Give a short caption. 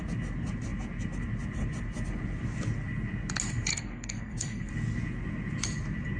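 Coloured pencil shading on paper, a faint steady scratching.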